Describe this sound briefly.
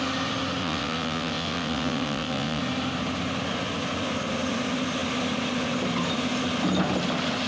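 Hyundai 220LC crawler excavator's diesel engine running steadily as the machine works, with a held, even engine note.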